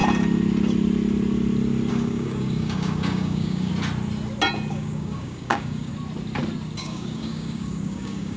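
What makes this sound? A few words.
vehicle engine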